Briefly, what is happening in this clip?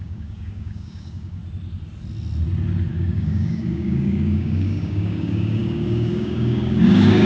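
Mercedes-Benz E63 AMG's twin-turbo V8, breathing through downpipes, a custom X-pipe and exhaust cutouts, accelerating hard.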